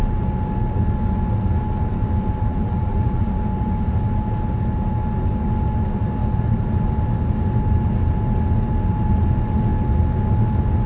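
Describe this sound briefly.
Steady cabin noise inside a Boeing 787-9 in flight after a go-around: a deep rumble of airflow and Rolls-Royce Trent 1000 engines, with a steady whine above it.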